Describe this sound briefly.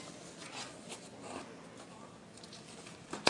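Card and paper being handled: flaps of a handmade card file page opened and a folded sheet unfolded, with light rustling and scattered small clicks and taps.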